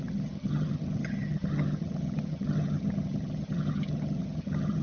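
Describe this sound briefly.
Sphynx cat purring steadily, the purr pulsing with each breath, as the mother nurses her newborn kittens.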